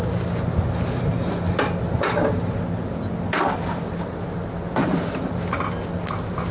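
Scattered light metallic clanks and knocks, about five over several seconds, as the iron workpiece is handled with tongs and returned to the coal forge to reheat. A steady low hum runs underneath.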